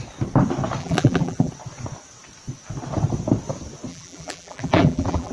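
Hands squeezing slightly soaked bars of laundry soap in thick lather, squishing in irregular bursts. There is a quieter lull in the middle and the loudest squish comes about four and a half seconds in.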